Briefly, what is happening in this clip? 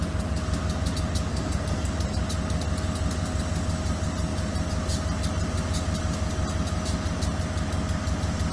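GE B36-7 diesel locomotive's 16-cylinder engine running.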